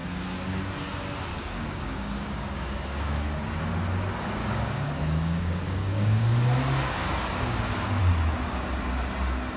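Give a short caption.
Road traffic.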